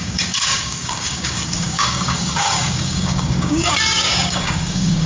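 Scattered metallic clicks and knocks as a welded steel saddle-stay frame is handled and set against the motorcycle's rear for a test fit, with a louder rattling scrape about three and a half seconds in. A steady low hum runs underneath.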